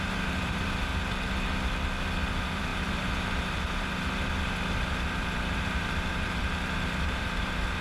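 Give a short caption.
Kolb FireFly ultralight's engine and propeller running steadily in flight: a loud, even drone that holds one pitch throughout.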